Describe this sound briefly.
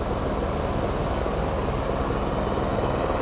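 Low-flying light helicopter: a steady drone of rotor blades and turbine engine.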